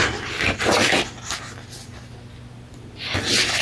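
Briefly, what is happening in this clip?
Paper pages of a photo book being turned by hand.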